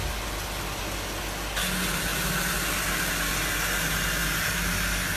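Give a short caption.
High-speed automatic bandsaw cutting solid round steel bar into slugs: steady machine running noise.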